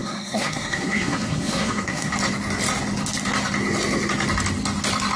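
Small electric motor of a rotating cat-teaser toy running with a steady hum, with irregular clicks and taps as the spinning wand and its attachments knock about.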